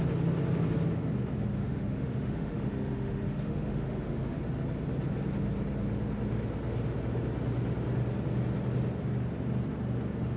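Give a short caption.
Kenworth truck's diesel engine running under way, heard inside the cab with road noise.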